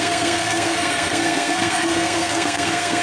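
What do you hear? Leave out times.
Sewing machine stitching embroidery at a steady speed while the fabric is moved by hand beneath the needle.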